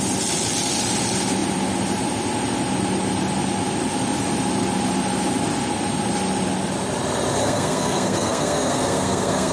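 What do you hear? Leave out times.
Pressure washer running: a steady machine hum under the hiss of a water jet spraying onto a wet carpet and tiled floor.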